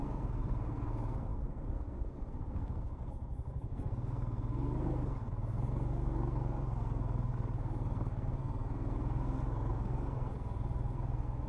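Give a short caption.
Royal Enfield motorcycle engine running steadily under load as the bike climbs a rough hill road, with wind rushing past.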